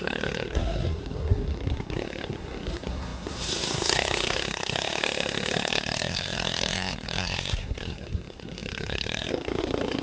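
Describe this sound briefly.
250cc GIO GT2502s dune buggy engine revving up and down as it is driven over rough ground, with two stretches of rushing noise.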